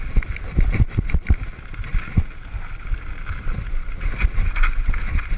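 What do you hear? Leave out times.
Mountain bike ridden fast over rough dirt singletrack: low wind rumble on the microphone and a steady hiss, with frequent sharp knocks and rattles as the bike hits bumps and roots.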